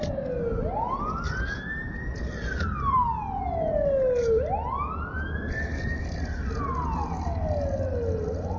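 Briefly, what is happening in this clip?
Siren wailing.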